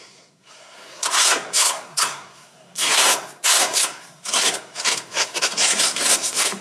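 Paintbrush scrubbing paint onto a canvas in short strokes: a few separate strokes at first, then a quicker run of them through the second half.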